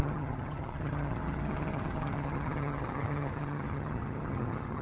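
Bajaj Dominar 400's single-cylinder engine running steadily under way, with wind and road noise.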